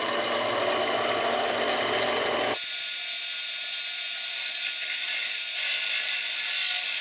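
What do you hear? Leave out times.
Central Machinery 7x10 mini lathe's spindle starting up and running as it turns a steel bar.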